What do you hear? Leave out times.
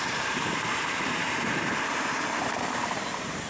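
A car approaching and passing close by.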